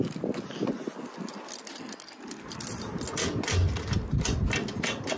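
Keys jangling and clicking against a metal mailbox, with a cluster of sharp clicks and a low thump about three and a half seconds in.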